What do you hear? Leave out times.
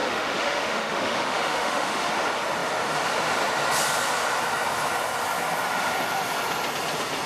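Container freight train passing close at speed: a loud, steady rumble and clatter of wagon wheels on the rails.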